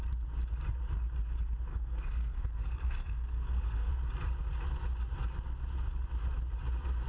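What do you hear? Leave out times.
Steady wind and road rumble on a bicycle-mounted GoPro Hero 3 Black's microphone while riding along a street.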